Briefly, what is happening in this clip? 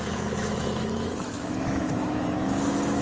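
Eliminator Daytona performance boat's engine running hard at speed.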